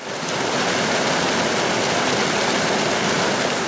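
Grey mine-tailings slurry gushing out of the end of a plastic pipe onto the ground: a steady rush of running water.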